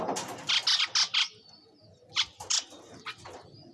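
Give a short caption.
Mynas calling in a series of short bursts with quiet gaps between.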